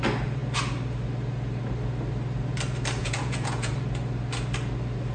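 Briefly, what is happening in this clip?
Scattered clicks and knocks of small clamps being handled and fitted to a plastic fender flare.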